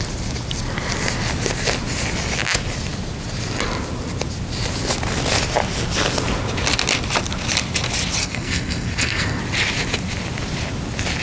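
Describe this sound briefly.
Sterile gloves being pulled onto the hands: soft rustling and crinkling of the gloves and their paper wrapper, with scattered sharp clicks.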